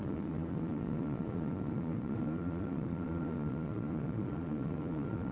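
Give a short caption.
Steady roar inside the cabin of an Airbus A320 descending on approach to land: engine and airflow noise heard from a window seat.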